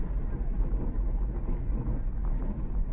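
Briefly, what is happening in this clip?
Vehicle driving slowly over a gravel lot, heard from inside the cabin: a steady low engine and road rumble with many small ticks and rattles from the tyres on the gravel.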